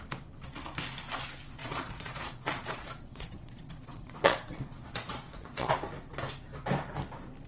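Scattered light taps, scrapes and rustles of a cardboard hobby box and its card packs being handled. Packs are set down on a glass counter, with a few sharper taps in the second half.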